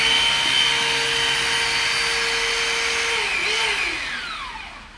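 Hydraulic rescue cutter (jaws of life) switched on, its motor and pump running with a steady whine while the blades work. About three seconds in the pitch falls and the sound winds down to a stop.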